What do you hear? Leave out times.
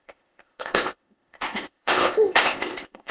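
Plastic baby toys being knocked and handled.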